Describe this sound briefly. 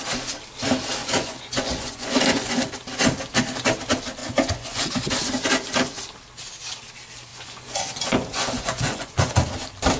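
Sheet-metal air-handler panels and trim being handled and fitted back on: rapid clattering, knocking and scraping of metal on metal in two long bouts, with a quieter pause between.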